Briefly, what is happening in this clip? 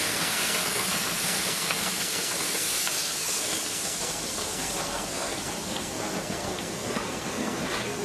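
Heisler geared steam locomotive working steadily past with a steam hiss, pulling a train of logging and excursion cars.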